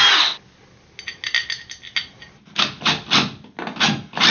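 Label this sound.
drill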